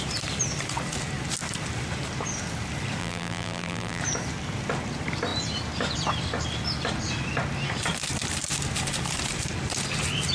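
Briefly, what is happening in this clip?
Fish being handled in a wet nylon cast net.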